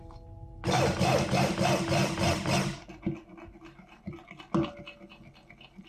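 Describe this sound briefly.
Immersion blender running in raw soap batter in a glass bowl, blending the oils and lye toward emulsion. It runs in two bursts.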